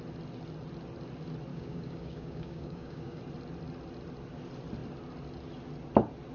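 A small ceramic ramekin set down once with a sharp knock about six seconds in, over a steady low mechanical hum.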